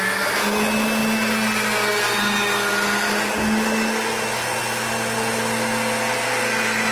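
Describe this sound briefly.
Electric motor of a home-made agitator running steadily, churning hot water and Simple Green in a PVC soaking tube.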